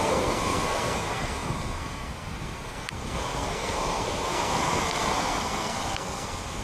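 Sea waves breaking and washing up a pebble beach, a steady surging wash, with wind buffeting the microphone as a low rumble. A few faint clicks.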